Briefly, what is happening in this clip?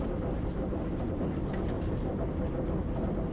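Steam train hauled by GWR small Prairie tank locomotive No. 5542 running along the track.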